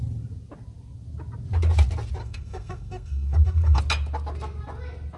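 A chicken clucking, among clusters of sharp scuffling noises about two and four seconds in, over a low rumble.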